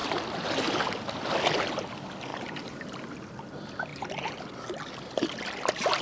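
Seawater sloshing and splashing in a rock pool as a stingray is moved about in it. There is a surge of splashing in the first two seconds, then quieter lapping with scattered small splashes and drips.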